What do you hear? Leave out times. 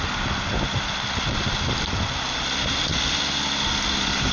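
Off-road 4x4 engine running at low speed as the vehicle crawls through mud, growing gradually louder as it approaches, with wind buffeting the microphone.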